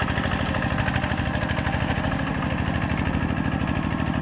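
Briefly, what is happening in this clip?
Single-cylinder diesel engine of a two-wheel walking tractor with cage wheels, running steadily with a fast, even chug as it works a flooded rice paddy.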